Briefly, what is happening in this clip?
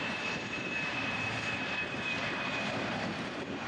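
Airbus A319's twin CFM56 turbofan engines at take-off thrust as the jet runs down the runway, lifts off and climbs away: a steady, loud jet engine noise with a high whine that slowly falls in pitch.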